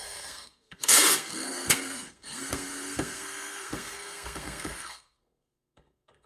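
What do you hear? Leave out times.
Power drill backing screws out of wooden benchwork.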